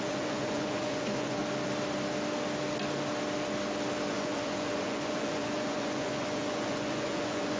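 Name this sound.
wheelbarrow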